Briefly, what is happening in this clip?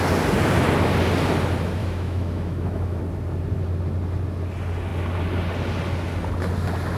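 Small waves breaking and washing up a beach.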